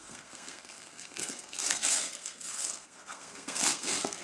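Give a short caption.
Gift-wrapping paper crinkling and rustling in several irregular bursts as a present is unwrapped and its cardboard box handled.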